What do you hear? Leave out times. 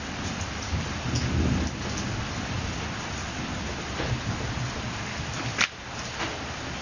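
Steady rain.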